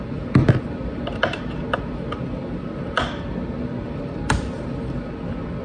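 Sharp metallic clicks and taps of a T27 Torx driver working the muffler-plate bolts on an Echo SRM-225 trimmer engine. About half a dozen unevenly spaced clicks, the loudest about half a second in and about three seconds in.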